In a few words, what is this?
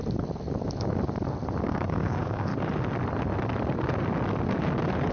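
wind noise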